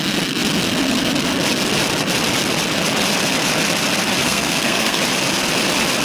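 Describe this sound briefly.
Steady rush of wind over the microphone of a handlebar-mounted camera on a road bicycle riding at speed.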